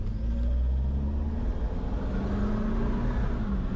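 An SUV's engine and road rumble heard from inside the cabin while driving. The engine note rises a little past the middle, then eases off.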